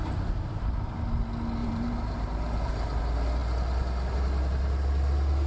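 Scania heavy wrecker tow truck's diesel engine running as the truck drives, a low, steady rumble.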